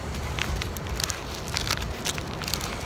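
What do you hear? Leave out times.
Light crackling and rustling of paper and cardboard mail packaging being handled, scattered faint clicks over a steady low background rumble.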